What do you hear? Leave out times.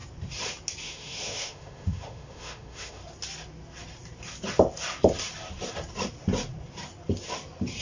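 Wooden spoon stirring crêpe batter in a bowl, with irregular clicks and knocks of the spoon against the side of the bowl.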